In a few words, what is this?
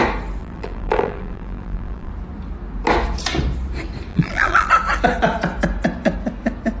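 cat toy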